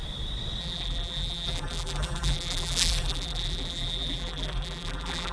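Crickets singing in a steady, unbroken chorus, one high continuous trill, under a low background rumble, with a few brief rustles about one and a half to two and a half seconds in.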